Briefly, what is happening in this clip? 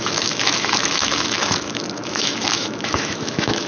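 Wooden chopsticks stirring sauce and powder through cream carbonara buldak instant noodles in a paper cup: a continuous mixing noise with many scattered sharp clicks.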